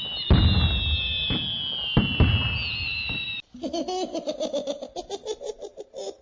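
Firework whistles sliding slowly down in pitch over crackling, with a few sharp bangs, then, about three seconds in, a run of rapid pulsing laughter.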